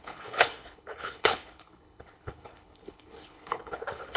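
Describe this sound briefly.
Small cardboard parts box being torn open by hand: a series of irregular rips and crackles of cardboard.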